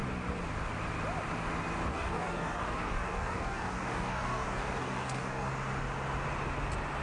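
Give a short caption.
Wind and road noise in an open-top 1990 Mazda Miata cruising at speed, a loud, steady rush over the microphone.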